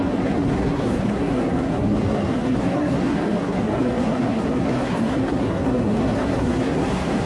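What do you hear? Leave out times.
Freight train of autorack cars rolling past at steady speed: continuous rumble and clickety-clack of steel wheels on rail, with a few brief high wheel squeals.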